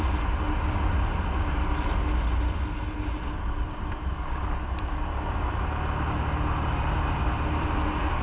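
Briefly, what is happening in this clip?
Motorcycle on the move: steady engine and wind-rush noise on an onboard microphone.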